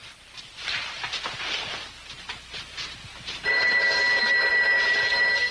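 Desk telephone bell ringing: one continuous ring about two seconds long, starting a little under three and a half seconds in.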